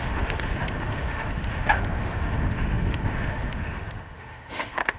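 Wind buffeting the camera's microphone as a steady low rumble, with scattered small clicks and rattles; the rumble eases about four seconds in and a few sharper clicks follow.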